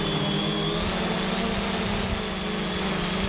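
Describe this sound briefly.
3DR Solo quadcopter's electric motors and propellers humming steadily, picked up close by the GoPro carried on the drone, the pitch wavering slightly.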